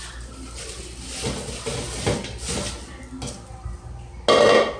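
Irregular knocks and scrapes of a small container being handled on a stainless-steel sink counter, with one loud clatter about four and a half seconds in.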